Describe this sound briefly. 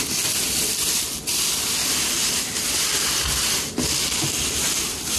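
Clear plastic bag wrapped around a new sewing machine being pulled off and crumpled by hand.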